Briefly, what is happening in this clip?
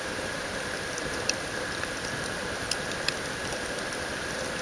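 Underwater ambience picked up by a submerged camera: a steady hiss with a faint whine, and scattered sharp clicks and crackles.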